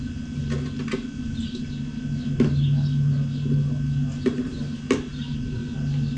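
A spoon knocking and scraping against a jar and a small bowl while pickled vegetables are scooped out, about six sharp clicks spread through, over a steady low hum.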